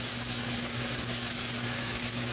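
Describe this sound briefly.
A few light knocks.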